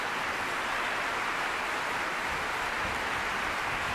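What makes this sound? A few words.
audience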